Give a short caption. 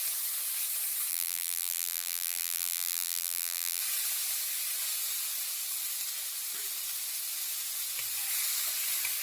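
Chicken strips sizzling steadily as they fry in oil in a wok, stirred with a wooden spoon that scrapes through them, with a few light knocks of the spoon against the pan.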